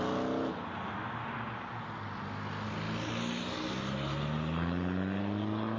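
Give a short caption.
Dodge Charger SRT Hellcat's supercharged V8 accelerating hard through a Vicrez aftermarket exhaust, its revs climbing in several rising pulls, with other cars passing in between.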